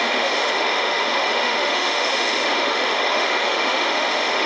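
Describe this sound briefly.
Icom shortwave receiver in AM mode putting out a steady, loud buzzing noise signal, a "little buzzer".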